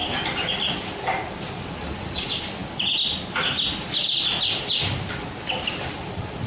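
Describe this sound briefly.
Ducklings peeping.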